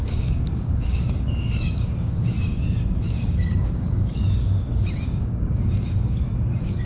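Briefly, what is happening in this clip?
Small songbirds chirping and calling over and over, many short high notes overlapping, over a steady low outdoor rumble with a faint hum.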